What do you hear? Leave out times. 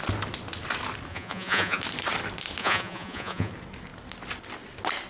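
Irregular crinkling, rustling and sharp clicks from hands in work gloves handling soft candy masses and silicone baking mats on a work table.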